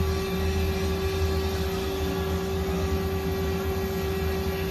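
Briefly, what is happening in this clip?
Steady machine hum with one constant mid-low tone and a low rumble beneath it, from the idle lathe and shop equipment.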